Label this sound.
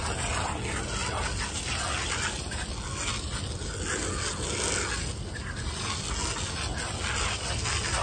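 aerosol spray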